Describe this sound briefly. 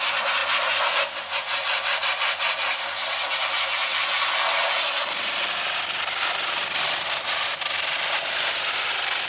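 Narrow water jet from a pressure-washer wand spraying a metal filter screen, a steady hiss as it blasts built-up ink sludge and growth off the mesh.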